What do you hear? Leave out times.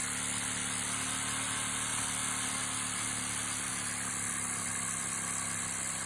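Household vacuum cleaner running a LEGO vacuum engine that has water inside it: a steady low hum.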